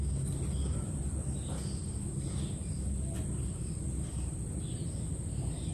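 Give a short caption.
Chicken clucking.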